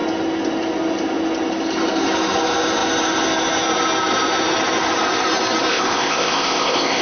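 Bandsaw running, its blade ripping lengthwise through a half section of green elm log to cut a 1-inch plank. A steady motor hum carries throughout; about one and a half seconds in, a rasping hiss from the blade in the wood grows louder and holds.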